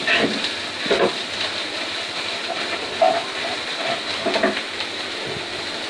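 Wooden spoon stirring and scraping mashed potato and fried onion around a non-stick frying pan, over a steady low sizzle of frying oil. The scrapes come irregularly, about one every second or so.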